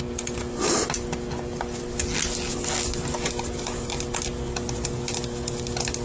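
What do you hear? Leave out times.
Irregular clicks and taps of a screwdriver and small metal parts against a Rochester Quadrajet carburetor as it is taken apart, a few of them louder, over a steady low hum.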